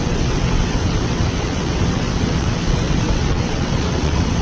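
Water rushing steadily at a concrete spillway, an even, unbroken hiss.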